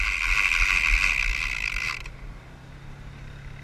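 Fishing reel's clicker ratcheting fast as line is pulled off the spool, a steady high buzz that cuts off suddenly about two seconds in and starts again at the end. It is a run: the sign that something may have taken the bait.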